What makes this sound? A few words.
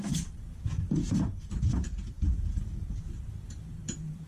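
handling noise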